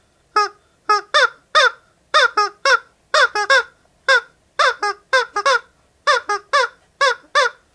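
Tiny rubber screaming-chicken toy squeezed over and over: a string of short, pitched squawks, two or three a second, stopping about seven and a half seconds in. A single sharp click near the end.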